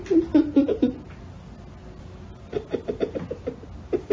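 Soft giggling in short bursts: a few chuckles in the first second, a quiet pause, then a quick run of stifled laughs about three seconds in.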